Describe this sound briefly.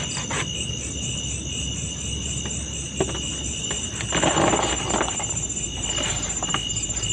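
Night chorus of crickets and other insects: a steady high trilling with a faster pulsing note above it. Brief rustles and a few sharp clicks break in.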